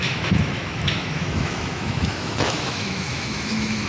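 Steady outdoor background hiss with wind rumbling on the microphone, a few low thumps in the first half-second, then scattered faint clicks.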